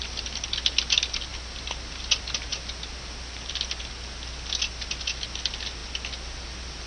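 Computer keyboard being typed on in short bursts of faint, quick key clicks, over a steady low hum.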